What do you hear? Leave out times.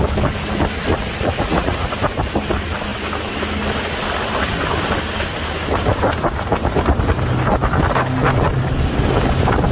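The 150 hp outboard motor of a Sea Hunt 210 Ultra center-console boat running under way at speed, with wind buffeting the microphone and water rushing past the hull.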